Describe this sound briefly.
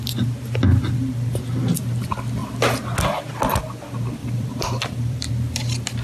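Handling noise: a few sharp clicks and light knocks scattered through.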